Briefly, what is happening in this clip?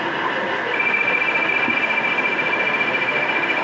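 A pair of model Class 20 diesel locomotives running on the layout.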